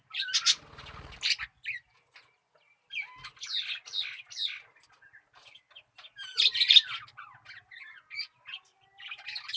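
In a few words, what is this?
birds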